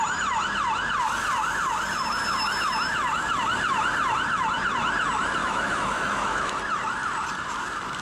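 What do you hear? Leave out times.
Emergency siren on a London Fire Brigade VW Transporter fire investigation van responding.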